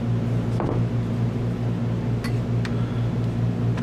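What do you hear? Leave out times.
Metal hand tools clicking and clinking against the engine's valve train as the rocker adjusters and jam nuts are worked, in scattered sharp ticks.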